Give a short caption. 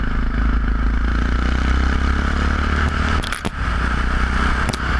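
Yamaha XT 660X single-cylinder engine running through Leo Vince aftermarket exhausts while the bike is ridden along a lane, a steady low exhaust note.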